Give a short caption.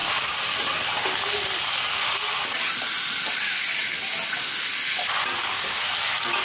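Marinated meat sizzling in hot oil in a metal kadai as it is tipped in onto fried onions and stirred with a spatula, the spatula scraping the pan.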